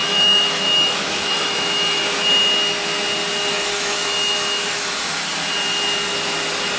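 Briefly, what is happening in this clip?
Robot vacuum cleaner running: a steady noise with a thin high whine held over it.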